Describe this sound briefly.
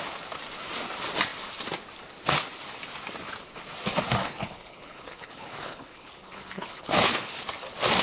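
A steady high-pitched insect drone, with irregular rustles and knocks over it, about a dozen, some sharp and some drawn out.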